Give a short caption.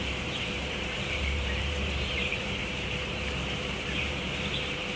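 Dense, steady peeping of a large flock of young broiler chicks, over a constant low mechanical hum from the poultry house's ventilation fans.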